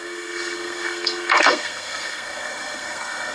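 Telephone dial tone, two steady tones sounding together in the receiver after the other party has hung up. It stops about one and a half seconds in with a short clunk as the handset is put down.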